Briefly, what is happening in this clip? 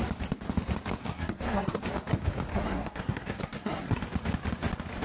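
A vedikkettu fireworks display going off: a dense, continuous run of firecracker and aerial-shell bangs and crackling, with no pause.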